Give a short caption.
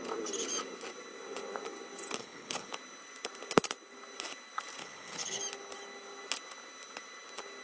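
Stick welder tack-welding a steel bar onto a cart frame: short crackling arc strikes and scattered sharp clicks, irregular.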